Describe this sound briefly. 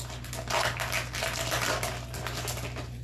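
Foil trading-card booster pack crinkling and tearing as it is opened by hand, with cards rustling against each other; a run of short crinkly bursts.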